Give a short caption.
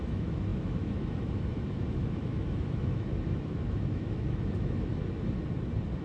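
Steady cabin noise inside an Airbus A320-232 in flight: an even low rumble of airflow and its IAE V2500 engines, heard from a forward window seat.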